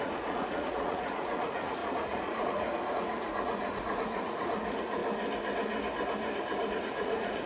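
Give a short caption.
Gauge 1 model trains running on the layout: a steady whir of small electric motors and gearing, with rapid clicking of metal wheels over the track.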